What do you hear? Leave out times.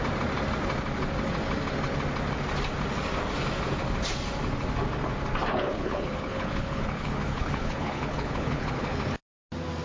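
Heavy diesel engines of construction machinery running steadily, with a few knocks.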